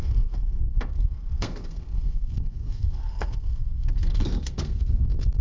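Steady low rumble of wind on the microphone and the boat. Over it come sharp knocks and slaps as a freshly landed Chinook salmon flops in the landing net on the boat's deck, several in quick succession near the end.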